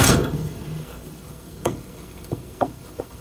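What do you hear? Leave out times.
Bench chisel being knocked into wood, chopping out a butt-hinge mortise.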